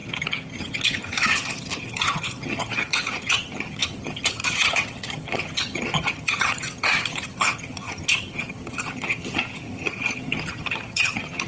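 Crispy fried chicken wings being bitten and chewed: an irregular run of sharp crunches, several a second at times.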